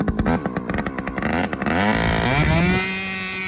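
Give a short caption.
Husqvarna two-stroke chainsaw with an expansion-chamber (serpent) pipe, its carburettor's high-speed jet just richened a quarter turn.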